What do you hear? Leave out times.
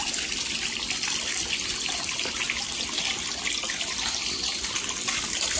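Hot spring water pouring steadily over rocks into a stone bath, a continuous splashing trickle.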